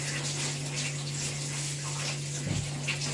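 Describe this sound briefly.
Kitchen tap running while bell peppers are rinsed by hand under it, water splashing over hands and vegetables, with a steady low hum underneath.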